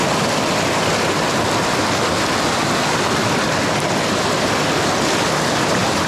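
Fast creek water rushing over and around rocks: a steady, even wash.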